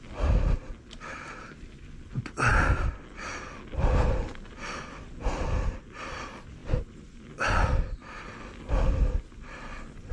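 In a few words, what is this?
breathing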